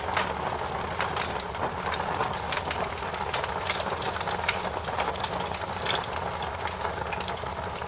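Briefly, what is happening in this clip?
Wood fire crackling, with frequent irregular sharp pops and snaps over a steady soft hiss.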